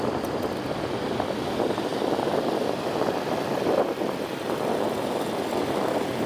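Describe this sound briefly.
Motorcycles running along a street at speed: a steady mix of engine rumble and wind rushing over the microphone of a moving bike.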